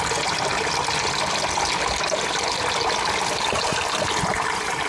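Water trickling and splashing steadily into a fish pond from the aerator that keeps the pond's water moving.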